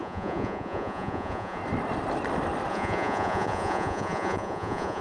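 Riding noise from a bicycle on wet pavement, picked up by a camera mounted on the bike: a steady rush of wind on the microphone and tyre hiss, with small knocks from the bike over the road and one sharp knock near the end.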